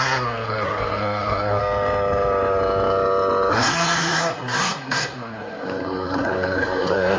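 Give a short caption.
Losi 5ive-T RC truck's two-stroke gas engine idling while the truck sits still.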